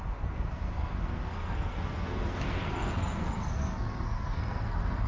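Outdoor background noise: a steady low rumble, with a swell of hiss around the middle, and a few short, high, falling bird chirps, three of them in quick succession near the middle.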